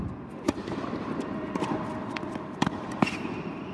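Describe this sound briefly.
Tennis rally on a hard court.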